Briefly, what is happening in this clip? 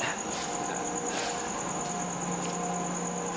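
A steady mechanical drone with a constant high-pitched whine and several held hum tones, unchanging throughout, with a few faint brief knocks or rustles.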